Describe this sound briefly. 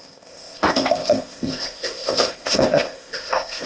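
Cats playing rough around a cardboard box on a hard floor: scrabbling paws and claws on the floor, bumps against the cardboard and knocks, coming in four or five short flurries.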